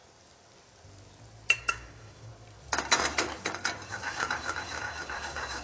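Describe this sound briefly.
A metal spoon clicks sharply against a skillet a few times.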